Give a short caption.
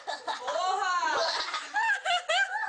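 A young woman's voice, wordless sliding vocalizing and laughter, aimed into the blades of a running electric fan so that it comes out warbled.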